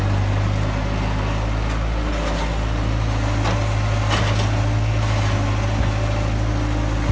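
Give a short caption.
Skid-steer loader engine running steadily, with occasional knocks and scrapes as its pallet forks pry up broken concrete sidewalk and dirt.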